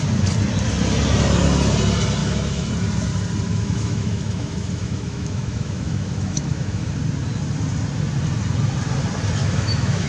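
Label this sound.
rumble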